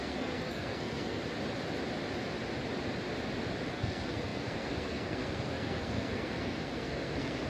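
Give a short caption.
Steady rushing of a wide mountain river, an even hiss that does not change.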